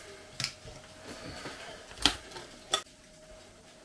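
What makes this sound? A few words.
eggshell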